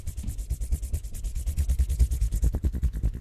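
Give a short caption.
Bare hands rubbing and pressing together close against a Blue Yeti microphone: a continuous dry rub with a heavy low rumble from the closeness to the mic.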